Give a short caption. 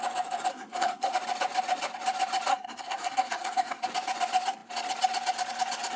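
Hand saw cutting white oak in rapid, steady strokes.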